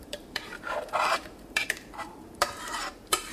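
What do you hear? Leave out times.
A thick chocolate biscuit-and-milk mixture being scraped out of a pan into a stainless steel mixer-grinder jar: a string of irregular scrapes and soft clinks of utensil on metal.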